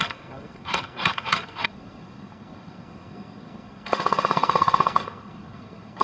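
Airsoft guns firing: five sharp single shots in the first two seconds, then two rapid full-auto bursts from an electric airsoft rifle, the first about a second long and the second about half a second, with the gearbox buzzing under the shots.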